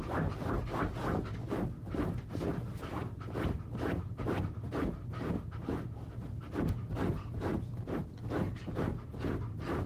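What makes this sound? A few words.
dog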